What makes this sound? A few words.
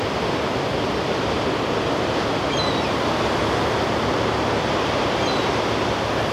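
surf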